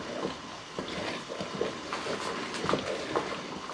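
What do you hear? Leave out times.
A wooden spoon stirring a thick mash of fish roe in a stainless steel pot, giving irregular soft scrapes and knocks against the pot, over a steady low hiss of the simmering water bath beneath.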